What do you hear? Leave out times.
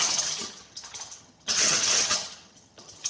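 Snack packaging and a cardboard box rustling and crinkling in irregular bursts as they are handled and tidied away.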